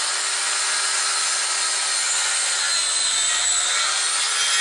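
Okatz Premium CS7V corded circular saw with a 7-inch blade running through a cut in a wooden board. A steady high-pitched whine sits over the hiss of the blade cutting wood.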